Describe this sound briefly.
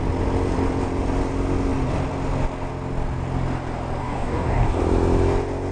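Lexmoto LXR 125 motorcycle's 125 cc single-cylinder engine running at road speed.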